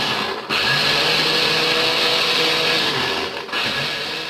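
Countertop blender running at full speed, pureeing avocado with milk, raisins and almonds. It cuts out for an instant about a second in and dips again later, then winds down near the end.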